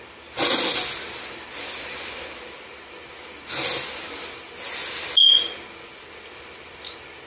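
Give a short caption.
Breathing close to the microphone.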